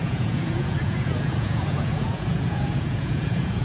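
Steady low outdoor rumble with faint, indistinct voices in the distance.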